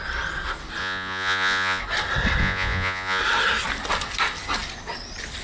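Pit bull panting hard with its mouth open, in quick repeated breaths. A brief low rumble comes about two and a half seconds in.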